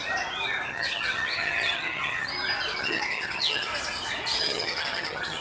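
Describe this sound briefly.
White-rumped shamas (murai batu) singing, several birds' songs overlapping in a dense mix of loud, varied whistles, chirps and fast trills.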